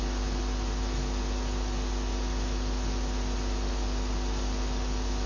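Steady electrical hum, several low fixed tones, over a constant faint hiss, with no distinct handling sounds.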